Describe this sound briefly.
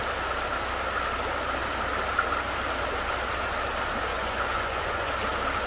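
Shallow, rocky river rushing and splashing over stones in a steady, full sound.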